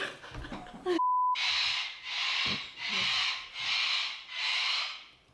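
A short 1 kHz censor bleep over muted audio, then an eclectus parrot giving five harsh, evenly spaced screeches.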